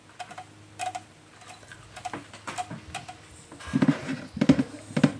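Small wet mouth clicks of chewing, then, about three and a half seconds in, several loud gulps of beer from a can, about half a second apart, close to the microphone.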